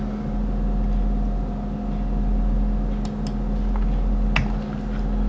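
Steady electrical hum from the recording setup, with a few soft clicks of computer input in the second half.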